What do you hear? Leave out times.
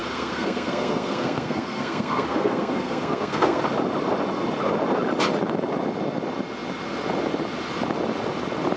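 A heavy rotator wrecker's diesel engine running steadily under load, powering the boom hydraulics while the boom holds a forklift on its winch lines.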